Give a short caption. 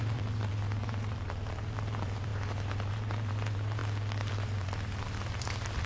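Rain falling steadily, a dense crackle of drops, over a steady low hum.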